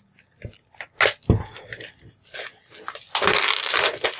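Clear plastic shrink-wrap being torn and pulled off a board game box, crackling and crinkling. There is a sharp tear about a second in with a dull knock just after, and a loud burst of crumpling plastic near the end as the wrap comes free.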